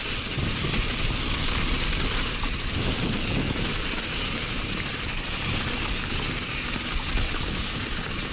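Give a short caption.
Wind rushing over an action camera's microphone as a mountain bike rolls down a dirt trail, with tyre noise on the dirt and the bike knocking and rattling over bumps.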